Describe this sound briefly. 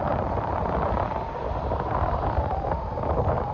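Wind buffeting the microphone over a boat engine's low drone, with a faint steady whine that wavers slightly in pitch.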